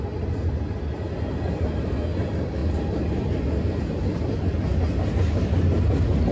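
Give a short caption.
Long freight train passing at track speed.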